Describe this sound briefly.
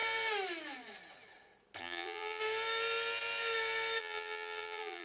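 Heinner Optim 150 electric blade grinder grinding dried stevia leaves in two pulses.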